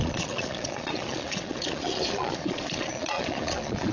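Eating sounds: steel chopsticks and spoons clicking and scraping against stainless steel bowls and the stew pan, with chewing, as a run of irregular sharp clicks several times a second.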